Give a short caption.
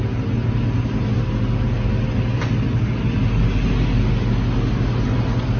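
Steady low background hum, even throughout.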